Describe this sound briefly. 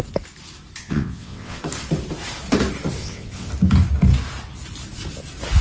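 Brush scrubbing a greasy stainless-steel range hood grease filter: irregular scratchy rubbing strokes, with a few dull knocks as the filter is handled.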